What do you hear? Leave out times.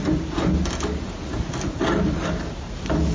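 Light knocks and clicks of the exercise bike's handlebar and console mount being handled and seated onto the handlebar post, about half a dozen irregular taps.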